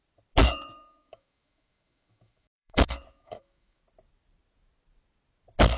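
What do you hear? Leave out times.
Three shotgun shots from a Fabarm Axis Field over-and-under, heard from a camera mounted on the gun, each with a short metallic ring as it dies away.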